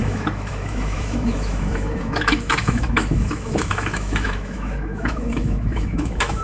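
Sany SY55C mini excavator's diesel engine running steadily under load while it swings and digs in mud. Several sharp clanks are heard, a cluster a little under halfway through and another near the end.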